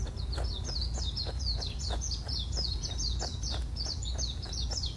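A small songbird singing a long run of quick, high chirping notes that stops just before the end, over a steady low rumble and faint regular clicks.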